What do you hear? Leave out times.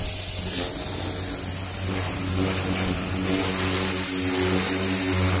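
Electric high-pressure washer jetting water against a car's side panel and wheel: a steady hissing spray over the loud, even hum of the washer's motor and pump.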